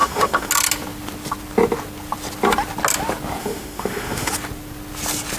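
Ratchet and socket on an extension clicking and clinking in short, irregular bursts while undoing the 13 mm bolts that hold a turbo boost-control solenoid, over a faint steady hum.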